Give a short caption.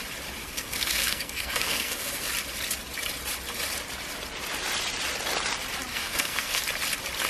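Irregular rustling and light trickling of water among dense leafy pond plants as a person wades and works through them by hand, with many short rustles.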